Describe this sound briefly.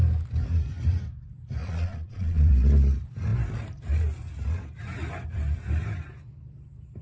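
Worm fiddling: a saw blade drawn back and forth across the top of a cut sapling stub driven in the ground, in repeated rasping strokes that set up a deep rumbling vibration in the wood and soil.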